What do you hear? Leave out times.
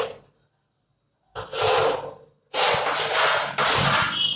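Chalk scraping on a blackboard in a series of short strokes as lines are drawn.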